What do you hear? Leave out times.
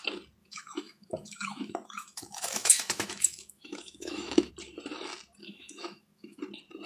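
A chunk of ice being bitten and chewed: many irregular sharp crunches and cracks one after another.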